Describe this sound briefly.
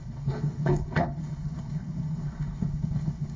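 Wood fire crackling in a homemade propane-tank wood stove.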